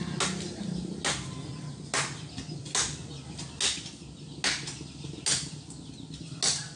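A steady series of sharp knocks, nine in all, a little faster than one a second: repeated blows of a tool, chopping or hammering.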